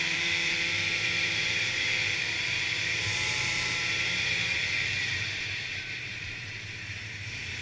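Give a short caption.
Snowmobile engine running under way, heard from the rider's seat, its pitch rising and falling with the throttle over a steady hiss.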